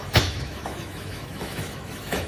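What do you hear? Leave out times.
Sharp slaps and thuds of a person being hit and shoved, about six blows at irregular intervals.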